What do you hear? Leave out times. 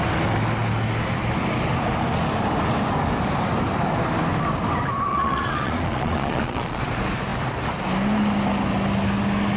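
Steady road traffic: cars and trucks driving through and pulling away.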